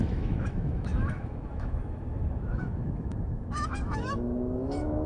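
Waterfowl honking in short calls, scattered at first and then in a quick run about four seconds in, over a steady low rumble. A low hum rises slowly in pitch near the end.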